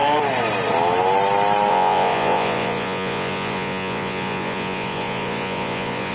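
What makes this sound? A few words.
chainsaw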